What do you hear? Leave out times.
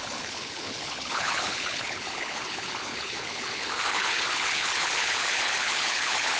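Steady splashing of water pouring from an inlet pipe into a fish tank, with occasional louder splashes.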